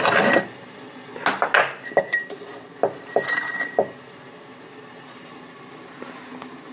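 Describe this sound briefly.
Scattered clinks and knocks of a stainless steel tea strainer, spoon and ceramic mug being handled, some of them ringing briefly, with a couple of short bursts of liquid pouring.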